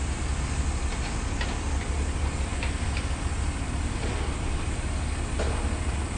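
Caterpillar 320D hydraulic excavator's diesel engine running steadily under working load as the machine swings and loads soil, a low steady drone with a few brief clanks scattered through it.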